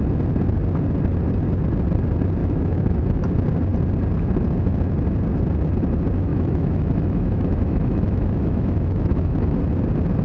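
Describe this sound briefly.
Steady low rumble of a jet airliner's cabin during the climb after take-off: engine and airflow noise heard from inside at a window seat.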